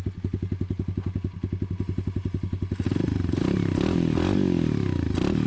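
KAYO TD125 pit bike's 125cc single-cylinder four-stroke engine idling with an even, lumpy beat. From about two and a half seconds in it is revved in several throttle blips, rising and falling in pitch and getting louder.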